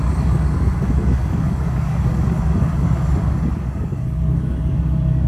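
Tracked rice combine harvester running steadily as it cuts the crop: a continuous engine drone mixed with the noisy rush of its cutting and threshing machinery. The drone dips briefly about two-thirds of the way in, then steadies.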